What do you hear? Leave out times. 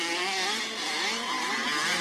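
Engines of small youth motocross bikes revving, their pitch rising and falling over and over as they ride the dirt track.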